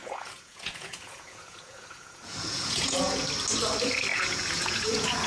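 Water from a heating system's high pressure relief valve dribbling through a Hotun tundish into the waste pipe. Quiet at first; from about two and a half seconds in it becomes a steady trickle and splash with small bubbling sounds.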